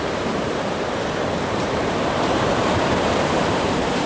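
Steady rush of ocean surf, swelling slightly about three seconds in.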